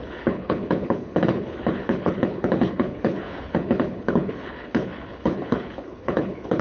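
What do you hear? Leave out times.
Fireworks display.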